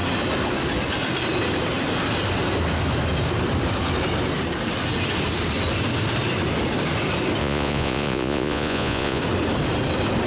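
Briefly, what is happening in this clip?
Double-stack intermodal container train rolling steadily past at close range: a continuous loud rumble of steel wheels on rail, with faint high wheel squeal coming and going.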